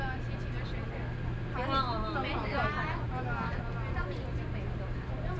from Zhongxiao Xinsheng Station to Minquan West Road station, Binaural recordings, Sony PCM D50 + Soundman OKM II